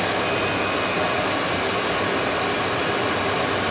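xTool SafetyPro fume extraction system, the IF2 inline fan drawing laser smoke into the AP2 air purifier, running at working speed. It makes a steady, even rush of fan air with a faint hum under it, which is noticeable but not loud enough to need headphones.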